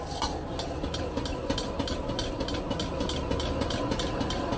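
Metal ladle scraping and knocking against a carbon-steel wok in quick, regular strokes as rice is stir-fried, over the steady rumble of a gas wok burner.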